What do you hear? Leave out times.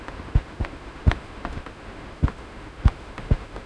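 Chalk writing on a blackboard.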